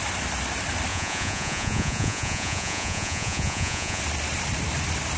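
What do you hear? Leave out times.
Artificial rock waterfall: water spilling down stepped rock ledges and splashing steadily into a pond, with a low steady hum underneath.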